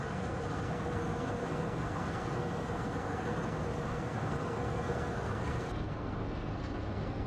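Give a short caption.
John Deere tractor towing a fertilizer spreader across a field: steady engine noise mixed with the clatter of the spreader's drive belts and chain.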